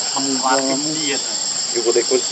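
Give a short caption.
Steady, high-pitched chorus of forest insects droning without a break.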